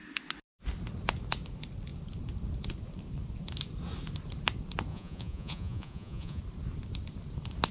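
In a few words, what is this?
campfire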